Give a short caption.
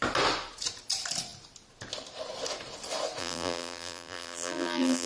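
Cardboard and sticky tape being handled as a card box is taped together: scattered rustles and short scrapes.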